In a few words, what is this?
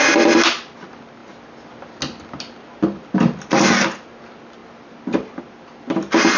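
electric screwdriver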